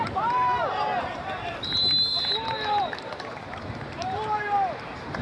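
Spectators shouting across a football field, high-pitched calls in several bursts, with one short steady whistle blast just before the middle, typical of a referee's whistle ending the play.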